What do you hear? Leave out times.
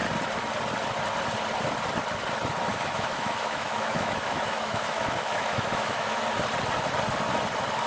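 A steady machine-like hum and hiss with a constant tone, continuous throughout, with irregular short clicks and mouth noises of eating by hand over it.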